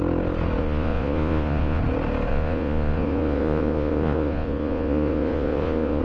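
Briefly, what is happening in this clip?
Enduro dirt bike engine, heard up close from the bike while it is ridden, revving up and down continuously as the throttle opens and closes.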